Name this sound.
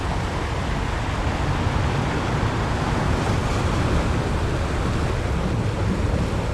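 rushing noise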